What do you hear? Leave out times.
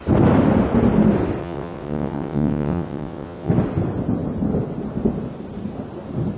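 Thunder.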